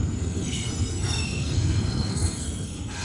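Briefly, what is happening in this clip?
CSX double-stack intermodal freight train rolling past at speed. The wheels and cars make a steady rumble, with scattered high squeals and clanks.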